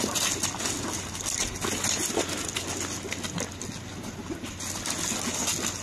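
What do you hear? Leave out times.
Two dogs play-fighting, with short low growls.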